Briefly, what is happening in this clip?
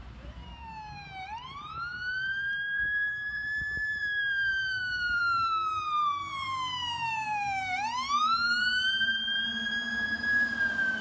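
Fire truck siren wailing in slow rises and falls, about three long cycles, with the truck's engine running low underneath.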